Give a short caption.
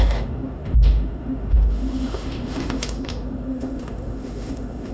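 Steady hum of an electric pottery wheel's motor.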